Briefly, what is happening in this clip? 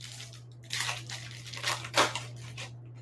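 Foil wrapper of a 2021 Bowman baseball card hobby pack crinkling and tearing as it is ripped open by hand.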